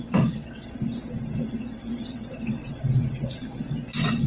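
Bitso dough twists deep-frying in a pan of oil with a steady, soft sizzle. A light knock comes about a third of a second in, and near the end a sharp metal clack as a perforated skimmer strikes the pan.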